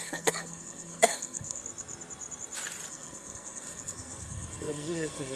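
Crickets chirping in a steady, fast, even pulse, with three short sharp knocks in the first second and a half.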